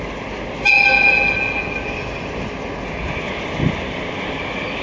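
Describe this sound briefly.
JR East DE10 diesel-hydraulic locomotive moving slowly, its engine running.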